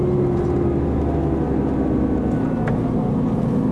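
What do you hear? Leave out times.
Engine and road noise of a motor vehicle driving a winding mountain road, heard from inside the cabin.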